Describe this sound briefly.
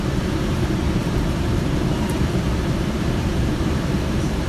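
Steady low rumble of a GO Transit commuter train in motion, heard from inside the passenger coach.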